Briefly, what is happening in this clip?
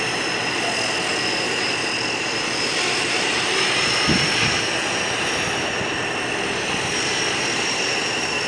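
Align T-REX 250 electric RC helicopter in flight: a steady high-pitched whine from its motor and rotors, wavering slightly in pitch as it manoeuvres.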